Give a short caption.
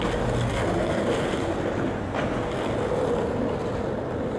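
Skateboard wheels rolling over street pavement, with several sharp clacks from the board being popped and landing.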